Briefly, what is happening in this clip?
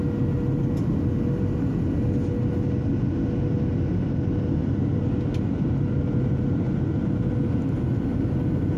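Cabin noise of a Boeing 737 airliner on approach, heard from a seat over the wing.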